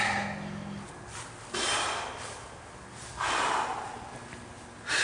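A man breathing forcefully with effort, four sharp exhales spaced about a second and a half to two seconds apart. Each breath is pushed out with a rep of a bent-over raise with weight plates.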